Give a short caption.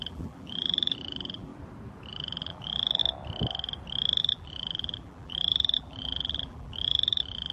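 Frogs calling from a pond.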